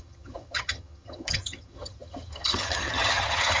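Soft mouth sounds of sipping and chewing from a drink cup: scattered small clicks and smacks. About two and a half seconds in, a sharp knock and then steady rustling as the phone is handled and moved.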